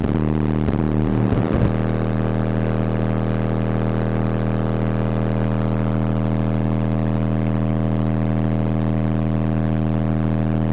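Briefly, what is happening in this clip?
Skar Audio ZVX-15 15-inch subwoofer driven at about 2,200 watts, well past its 1,500 W RMS rating, playing loud bass.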